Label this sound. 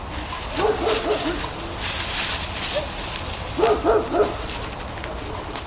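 dog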